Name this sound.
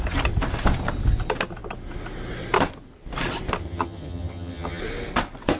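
laptop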